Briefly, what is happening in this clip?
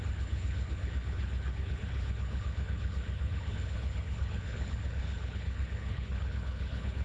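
Loaded coal cars rolling past, with the deep, steady drone of Norfolk Southern diesel pusher locomotives working under load at the rear of the train.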